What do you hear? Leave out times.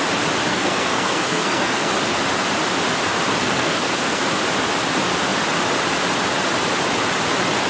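Whitewater river rapids rushing, a steady, even hiss of water that does not change.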